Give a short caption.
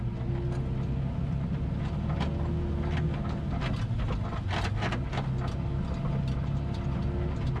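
Toyota Tacoma being driven, its engine note rising and falling, with a stream of sharp clicks and crackles from the suspension, whose bushing bolts have been left loose.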